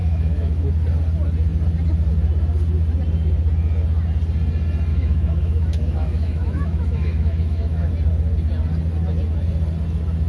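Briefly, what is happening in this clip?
Steady low drone of a boat engine, heard from aboard, running evenly throughout, with faint voices chattering over it.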